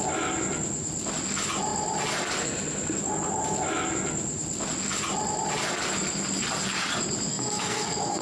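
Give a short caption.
A cricket's steady high trill runs throughout, with irregular footsteps and scuffs on concrete and grit over it.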